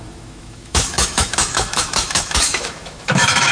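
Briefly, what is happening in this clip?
Loud, resonant knocks, singly and in pairs, each ringing on briefly.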